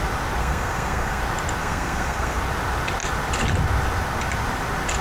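Scattered computer keyboard keystrokes, light sharp clicks coming mostly in the second half, over a faint steady hiss, with a brief low sound just past the middle.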